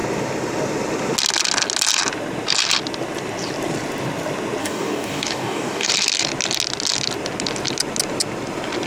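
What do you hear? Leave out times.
Scattered sharp clicks and crunches of hard objects being handled.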